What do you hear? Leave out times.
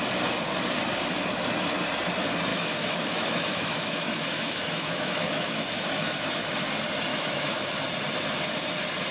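Bell 429 GlobalRanger helicopter running on the ground at idle, its twin turboshaft engines giving a steady high whine under the turning main and tail rotors.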